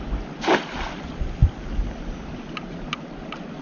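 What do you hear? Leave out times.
Steady rush of a small stream.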